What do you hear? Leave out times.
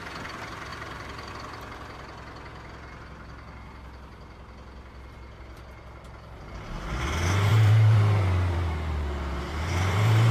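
Isuzu Elf light truck's engine idling steadily.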